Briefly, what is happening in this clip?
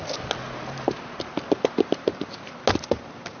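Chunky high-heeled platform booties stepping and hopping on concrete pavement: clusters of quick sharp heel clicks and scuffs with short pauses between them.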